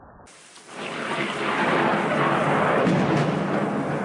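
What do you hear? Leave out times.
Thunder.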